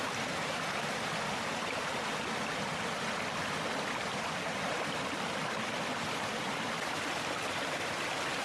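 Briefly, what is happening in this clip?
Mountain stream rushing steadily over rocks below a waterfall.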